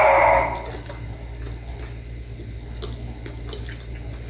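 A person chewing a mouthful of soft cake with closed-mouth eating sounds, faint clicks of lips and tongue. It opens with a short breathy noise lasting under a second.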